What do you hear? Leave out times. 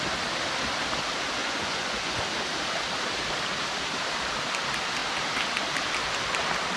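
Rushing water of a canyon stream, a steady, even rush.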